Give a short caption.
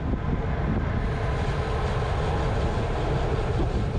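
Steady wind rushing over the microphone of a camera riding on a road racing bicycle at race speed.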